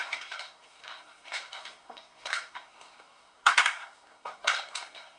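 A screwdriver backing Torx screws out of a dishwasher's inner door panel: a run of short scrapes and clicks as the driver bit grips, turns and shifts against the panel, the loudest a sharp click about three and a half seconds in.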